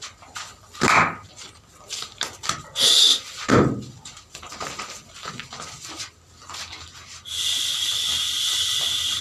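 Goats moving about in a straw-bedded pen: scattered rustles and knocks, with two short, loud goat calls about a second and a half and three and a half seconds in. A steady hiss runs through the last two seconds.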